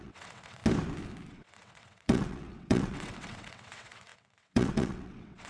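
Aerial fireworks bursting close by: six loud bangs at uneven intervals, a second or so apart, each trailing off before the next.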